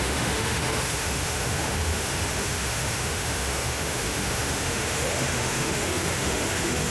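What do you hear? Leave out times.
Jewel Changi Airport's Rain Vortex, an indoor waterfall falling from a glass dome into a pool: a steady rush of falling water.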